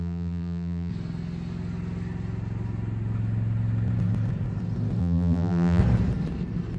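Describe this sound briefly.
John Deere riding lawn mower's engine running steadily as it tows a wire-mesh drag over loose dirt.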